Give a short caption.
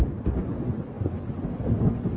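Heavy rainstorm.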